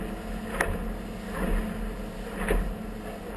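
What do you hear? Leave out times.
A motorboat's engine running steadily under way.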